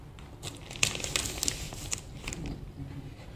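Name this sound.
wrapper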